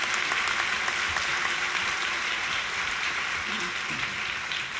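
Audience applauding: a steady, dense patter of many hands clapping.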